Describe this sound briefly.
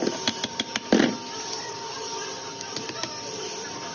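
Workshop machine noise: a steady hum with loud clusters of sharp knocks and clicks.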